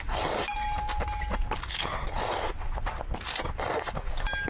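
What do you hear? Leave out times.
Close-up slurping of noodles and chili broth from a metal pot, about half a dozen loud slurps. Between them, chopsticks clink lightly against the pot.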